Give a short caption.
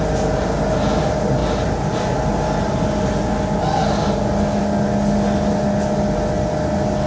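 Interior of a Kawasaki Heavy Industries C151 metro train pulling away from a station and running along the elevated track: steady rumbling wheel and track noise with electrical whining tones from the traction equipment that shift pitch in steps. The noise grows a little louder late on.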